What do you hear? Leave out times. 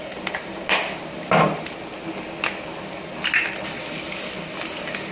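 Eggs being cracked open for frying: a few sharp taps of shell.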